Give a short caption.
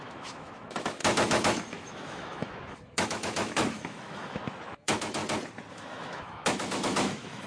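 M2 .50-calibre heavy machine gun firing about eight short bursts, each a rapid string of heavy shots, with the reports echoing on between bursts.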